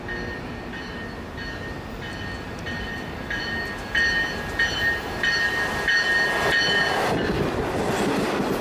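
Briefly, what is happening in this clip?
An electric commuter train running into and past a station platform, with steady high-pitched whining tones over the rumble of the cars.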